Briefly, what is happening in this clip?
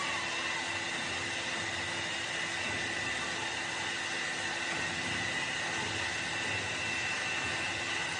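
Steady electric hum of heavy workshop machinery running, holding several constant tones.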